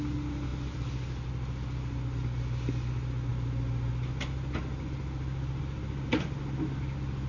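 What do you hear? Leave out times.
CAT 307E2 mini excavator's diesel engine running steadily while digging, its note shifting a little as the hydraulics work. A few sharp knocks and clanks from the digging stand out.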